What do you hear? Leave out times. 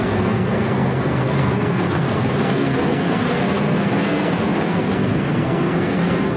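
Engines of a pack of midget race cars running hard around a dirt oval: a loud, continuous racing din whose pitch keeps rising and falling as the cars lap.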